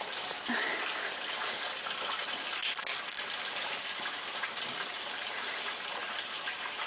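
A steady, even watery hiss, with a few sharp wet slaps about two and a half seconds in as a golden retriever paws and splashes in a muddy puddle.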